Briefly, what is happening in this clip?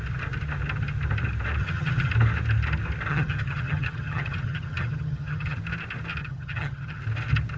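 1998 Toyota 4Runner driving over a dirt motocross track: the engine runs under load with wind buffeting an exterior-mounted microphone.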